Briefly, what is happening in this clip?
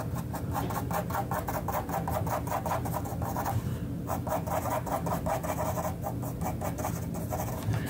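Mechanical pencil scratching faintly on paper in rapid short strokes, sketching fine hair lines, in runs broken by brief pauses.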